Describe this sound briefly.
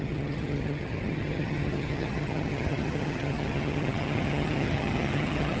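Heavy ocean surf breaking against the foot of the cliffs, mixed with wind buffeting the microphone.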